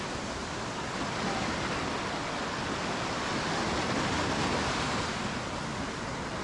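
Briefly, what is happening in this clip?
Sea surf washing onto a beach.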